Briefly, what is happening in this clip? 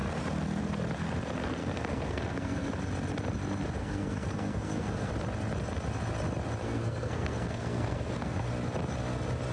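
Motorcycle engine running while the bike is ridden at speed, over a steady rush of wind and road noise.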